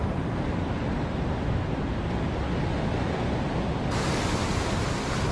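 Waves washing over a rocky shore with wind buffeting the microphone in a heavy, steady rumble. About three and a half seconds in, the sound turns abruptly brighter and hissier.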